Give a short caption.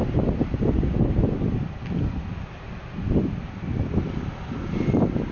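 Gusty wind buffeting the microphone in uneven surges, mixed with road traffic passing on the street alongside.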